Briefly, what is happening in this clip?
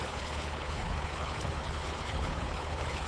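John Deere 6150R tractor engine working steadily under load while pulling a reversible plough.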